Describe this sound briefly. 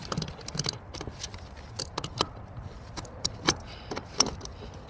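Irregular metallic clicks and clinks of hand tools working a hose clamp and brass valve fittings as a hose is fastened to a water tank outlet, over a low steady rumble.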